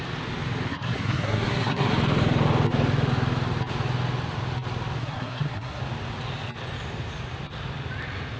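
Road traffic: a steady low engine hum that swells as a vehicle passes, loudest about one and a half to two and a half seconds in, then settles back.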